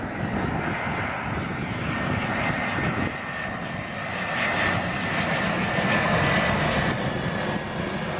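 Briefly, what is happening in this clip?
Airbus A319-112 airliner's CFM56 turbofan engines on final approach, a jet rush with a thin steady whine that grows steadily louder as the plane comes in to land.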